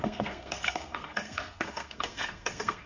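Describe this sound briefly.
Cooked, rinsed macaroni being tipped from a metal colander into a slow cooker pot: a string of irregular clicks, clatters and scrapes as the metal colander knocks against the pot.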